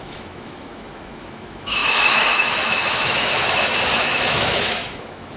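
Black domestic sewing machine driven by an add-on electric motor, running a seam for about three seconds: it starts abruptly about one and a half seconds in with a steady motor whine and needle clatter, then stops.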